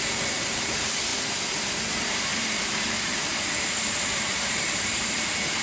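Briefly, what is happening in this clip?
Christ Genius Vitesse rollover car wash running, a loud steady hiss of spraying water and machinery.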